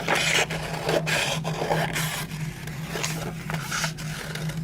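Scissors cutting through a sheet of gray paper: a run of short rasping snips.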